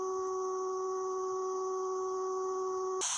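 Analog TV station sign-off test tone over colour bars: one steady, unchanging tone. About three seconds in it cuts off suddenly and gives way to the hiss of off-air TV static.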